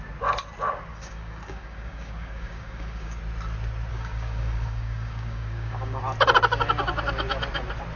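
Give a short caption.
Short bursts of a person's voice, with pauses between them, a few brief clicks or crunches in between, and a steady low hum underneath.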